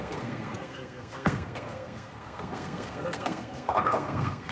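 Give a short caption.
Bowling alley sound: several sharp crashes of balls hitting pins, each ringing out briefly, over a steady background of voices and chatter.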